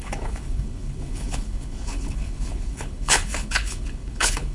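A tarot deck shuffled by hand: several short rasps of cards sliding against each other, faint at first and louder in the second half.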